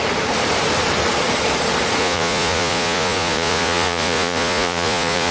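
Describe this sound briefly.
Mountain waterfall pouring into a rock pool.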